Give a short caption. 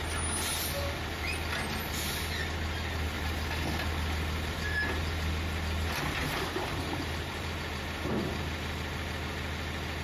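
Autocar ACX garbage truck's diesel engine idling.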